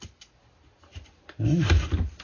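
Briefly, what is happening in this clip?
Clicks and rattles of small parts and a plastic case being handled while a portable tape recorder is taken apart.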